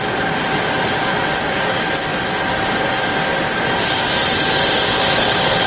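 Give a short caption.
Asphalt plant machinery running: a loud, steady noise with a few constant tones on top.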